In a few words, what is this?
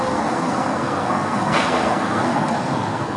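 traffic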